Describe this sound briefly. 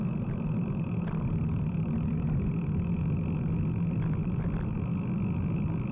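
Steady rush of wind on the microphone and tyre noise from a road bicycle rolling on asphalt.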